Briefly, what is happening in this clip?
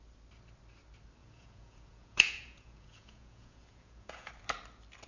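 Paper and card packaging handled by hand.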